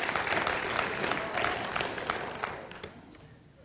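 Congregation applauding, the clapping dying away about three seconds in.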